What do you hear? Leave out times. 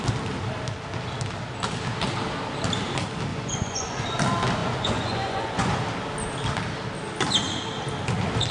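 Indoor volleyball rally: sharp smacks of hands on the ball and of the ball on the wooden floor, short high squeaks of sneakers on the court, and players calling out.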